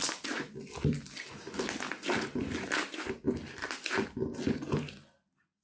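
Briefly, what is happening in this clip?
Hands squeezing and kneading a lump of thick slime.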